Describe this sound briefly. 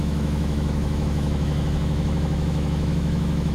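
Vehicle engine running steadily on the move.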